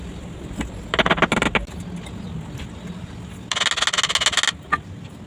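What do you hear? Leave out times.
Broken ceramic tile shards clinking and scraping as they are pressed into wet cement mortar, with a trowel scraping through the mortar. Short, irregular scrapes and clicks.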